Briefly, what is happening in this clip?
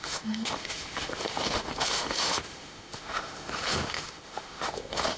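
Flat stones being handled and set down on a rock slab and gravel: irregular gritty scrapes and knocks of stone on stone.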